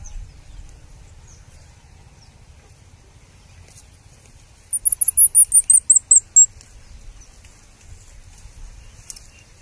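A small bird's high, thin trill of about ten quick notes stepping down in pitch, lasting under two seconds, about four and a half seconds in; it is the loudest sound. Around it, the faint low rustling and crunching of a cow grazing on dry brush.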